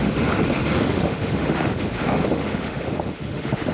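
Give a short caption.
E-mountain bike riding fast over a rough, rutted dirt track: tyres rumbling over the ground with a constant run of rattles and knocks from the bike.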